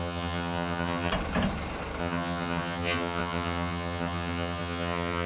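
Tractor-mounted combine harvester's diesel engine running steadily as the machine moves across the field, with one sharp knock about three seconds in.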